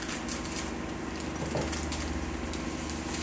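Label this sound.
plastic packet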